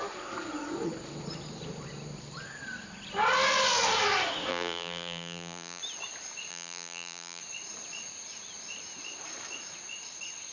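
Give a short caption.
Forest elephants calling while jousting.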